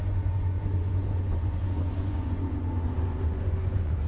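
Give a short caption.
An EMD SD70M and a GE C44-9W diesel locomotive pass close by.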